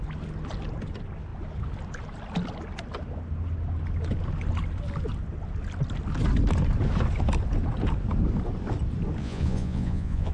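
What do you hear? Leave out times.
Wind on the microphone and choppy water slapping the hull of a Hobie Pro Angler fishing kayak.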